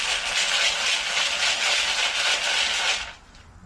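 Corn Pops cereal rattling in a bowl as it is shaken to spread sprayed-on flavouring, a fast, even rattle that stops about three seconds in.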